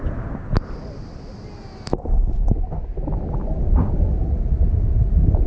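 An action camera is knocked twice while being handled above the water, then plunged into the river a little after one and a half seconds in. From then on there is a muffled underwater rumble with small clicks and crackles.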